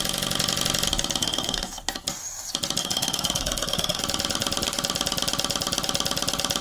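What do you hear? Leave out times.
A small model live-steam engine, a single-cylinder vertical kit engine, running fast under full boiler pressure with a rapid, even mechanical beat and rattle. It is rebuilt with its steam and exhaust ports now correctly connected, and it runs properly.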